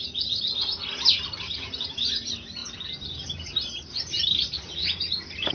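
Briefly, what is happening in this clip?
Many small aviary birds chirping and twittering without a break, several calling at once. A few short knocks stand out from it.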